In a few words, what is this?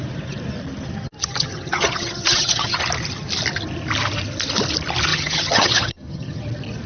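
water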